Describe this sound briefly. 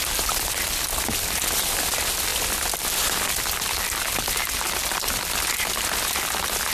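Steady rain pattering on an umbrella.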